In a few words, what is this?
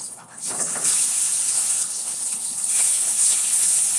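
frying chicken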